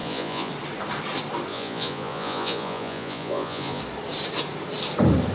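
Wide-tooth comb scratching through hair and along the scalp, faint quick strokes about two a second. A single low thump about four and a half seconds in is the loudest sound.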